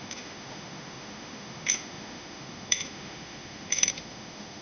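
Small metal scooter carburettor parts clinking: a faint clink, then three sharp, ringing clinks about a second apart.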